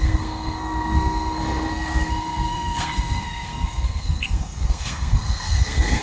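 Radio-controlled model F-104 Starfighter's motor running at full throttle in flight, heard as a faint, steady whine, with wind rumbling on the microphone.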